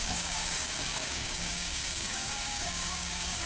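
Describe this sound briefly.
Food frying on a tabletop hot plate: slices of eggplant, fried tofu and sausages sizzling with a steady hiss.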